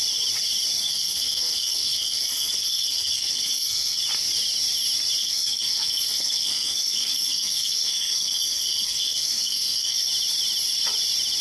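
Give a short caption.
Chorus of insects chirring steadily, one with a fast pulsing trill.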